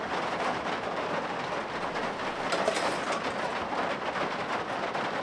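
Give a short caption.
Steady heavy rain drumming on a cabin roof, a dense, even crackling patter.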